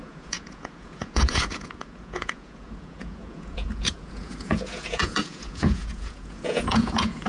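Irregular light clicks and knocks from handling a mountain-bike rear shock and the camera on a workbench. The sharpest comes just under one and a half seconds in, and more follow in clusters in the second half.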